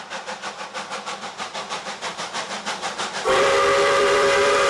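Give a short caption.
Steam locomotive 621, a South Australian Railways 620-class 4-6-2, approaching with regular exhaust beats that grow louder.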